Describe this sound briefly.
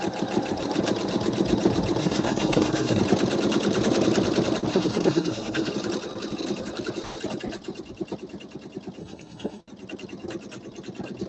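Pfaff sewing machine stitching fast and steadily in free-motion quilting, a rapid run of needle strokes as the quilt is guided under the needle.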